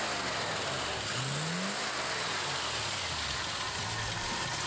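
Old pickup truck's engine running with the hood open; its pitch falls back at the start, rises again in a short rev about one and a half seconds in, then settles to a steady idle.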